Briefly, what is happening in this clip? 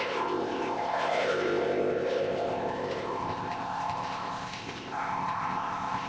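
GE Genesis passenger locomotive's multi-note air horn blowing a long blast that drops in pitch as the train rushes past.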